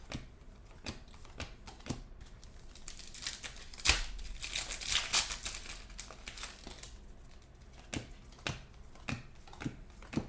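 Foil trading-card pack wrappers crinkling and tearing as packs are ripped open by hand, with light clicks and ticks between. The loudest crinkling starts about four seconds in and lasts a couple of seconds.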